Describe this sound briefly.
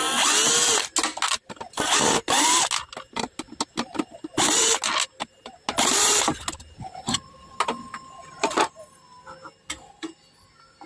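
Bosch GSB 120-LI 12 V cordless drill/driver running in four short bursts to back out the screws of an LED board's mounting plate. The motor pitch rises and falls within each burst, with light clicks of handling between them.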